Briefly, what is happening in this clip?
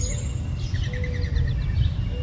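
Small birds chirping and calling throughout over a steady low rumble.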